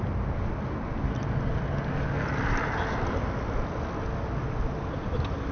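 Steady low rumble of passing road traffic, swelling briefly about halfway through.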